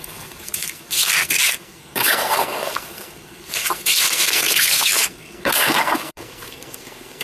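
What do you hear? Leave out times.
Irregular knocks, clinks and scrapes of hard objects being handled, in bursts separated by short pauses.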